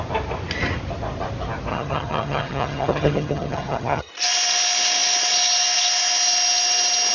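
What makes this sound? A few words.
belt sander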